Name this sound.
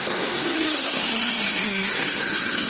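angle grinder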